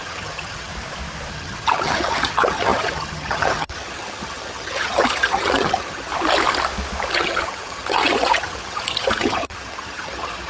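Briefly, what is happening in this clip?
Shallow stream running steadily.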